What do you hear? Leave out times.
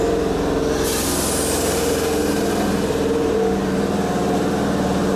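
Keihan 2600 series electric commuter train (set 2609F) pulling away from the platform: a steady electrical hum from the train.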